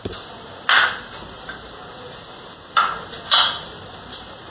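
Kitchen cookware on a gas stove while ghee heats in a kadhai: a soft knock at the start, then three sharp ticks with a short ring, one about a second in and two close together near three and a half seconds.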